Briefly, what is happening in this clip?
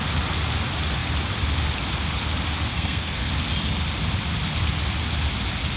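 Steady outdoor ambience of low rumble and hiss.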